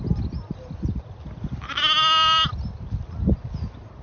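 A young lamb bleating once, about two seconds in: a single high, clear bleat lasting well under a second that dips slightly in pitch at the end.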